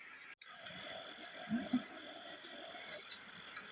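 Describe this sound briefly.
Steady high-pitched insect drone of the forest.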